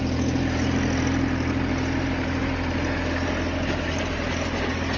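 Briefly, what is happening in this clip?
Farmtrac Atom 26 mini tractor's Mitsubishi diesel engine running hard under heavy load.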